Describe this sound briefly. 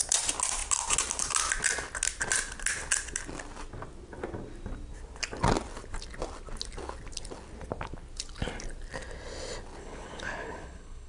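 Crisp fried pani puri shells crackling and crunching as they are cracked open with the fingers.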